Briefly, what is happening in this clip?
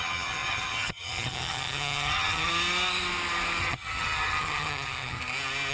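Kart engine heard from onboard, its pitch rising and falling again and again as the kart accelerates out of corners and slows into them, with a few short knocks along the way.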